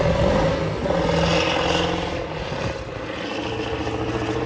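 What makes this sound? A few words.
truck engine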